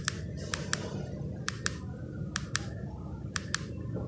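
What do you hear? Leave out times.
Keypad of a Nokia 1280 mobile phone clicking as its navigation key is pressed over and over, scrolling through the menus.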